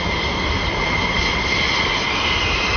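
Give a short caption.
F-16 fighter jets' engines whining at taxi power.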